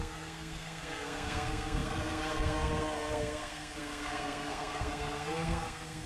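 Sky-Hero Spyder 6 hexacopter's six brushless motors spinning 16-inch props while it hovers overhead: a steady multi-tone buzz that swells about one and a half to two and a half seconds in and bends up in pitch around five and a half seconds in as the throttle changes, over an uneven low rumble.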